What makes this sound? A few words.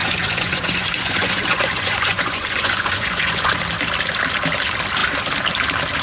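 pond water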